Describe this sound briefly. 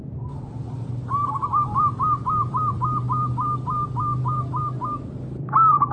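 Zebra dove (perkutut) cooing.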